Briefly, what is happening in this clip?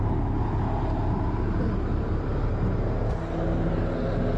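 Crawler bulldozer's diesel engine running loud and steady while the dozer pushes soil with its blade.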